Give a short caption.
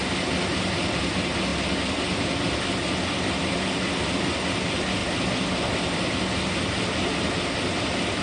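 Toilet-paper log saw machine running.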